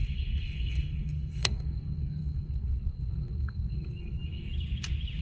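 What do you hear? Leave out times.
Wind rumbling on a phone microphone over a wooded swamp, with a bird's high, rapidly repeated falling notes in two runs and two sharp clicks.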